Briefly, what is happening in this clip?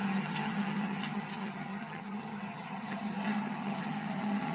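Toyota Toyoace PK31 truck's engine running while driving, heard from inside the cab, a steady drone with road and cab noise.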